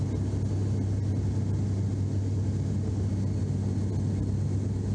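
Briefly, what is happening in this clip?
Cabin drone of an ATR 72 airliner's turboprop engines and propellers in flight, heard from a window seat.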